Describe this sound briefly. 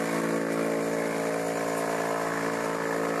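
Industrial drum wood chipper running steadily with a loud machine hum, chipping wood scraps as they are fed in on its conveyor.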